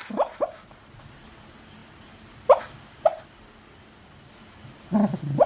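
A sleeping dog talking in its sleep: short muffled yips and whimpers, each falling in pitch, in three little groups, with a low grumble mixed into the last one near the end.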